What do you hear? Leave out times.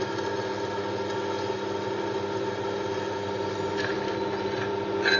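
Bench drill press motor running with a steady hum while a small bit drills holes into an aluminium heat sink, fed down slowly. A few short clicks and knocks stand out over the hum.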